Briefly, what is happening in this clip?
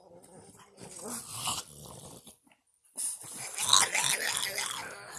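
Male French Bulldog vocalizing in frustration at a baby gate, kept from a female in heat: an irregular run of short grumbling and whining noises.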